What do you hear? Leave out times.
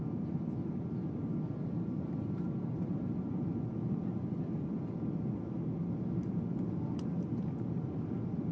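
Steady low rumble of airliner cabin noise heard at a window seat of a Boeing 777-200ER in flight: engine and airflow noise.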